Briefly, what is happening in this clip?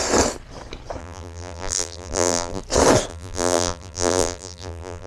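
A person slurping instant noodles and chewing.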